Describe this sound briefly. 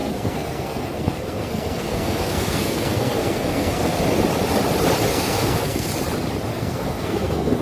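Big ocean waves breaking and surging over a rock shelf: a continuous rushing wash that swells with each incoming wave.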